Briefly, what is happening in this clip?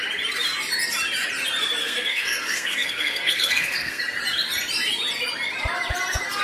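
White-rumped shama (murai batu) singing in its contest cage, one continuous run of varied notes, mixed with many other contest songbirds singing at once.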